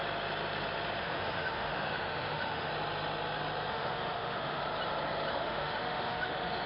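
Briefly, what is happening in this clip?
Tractor engine and tractor-drawn carrot harvester running in the field: a steady engine hum under continuous machinery noise.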